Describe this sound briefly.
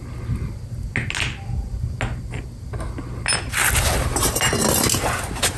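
Sharp metallic clinks and knocks as steel tongs handle small molds and knock freshly cast metal coins out onto brick, one strike at a time.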